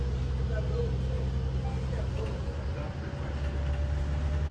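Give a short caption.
Road traffic passing in wind. After a sudden jump in level, a city transit bus is heard pulling away as from inside.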